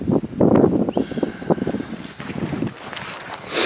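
Wind buffeting the microphone: an uneven low rumble in gusts, strongest in the first couple of seconds and easing later, with a short hissing rustle near the end.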